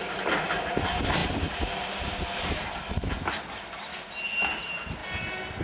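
Freight train's container wagons rolling slowly under braking as the train comes to a stop, with scattered knocks and clanks from the wheels and running gear. High-pitched brake squeal sets in from about four and a half seconds in.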